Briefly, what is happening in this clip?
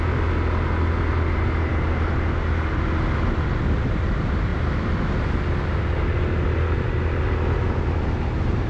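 Motorcycle engine running as the bike is ridden along a road.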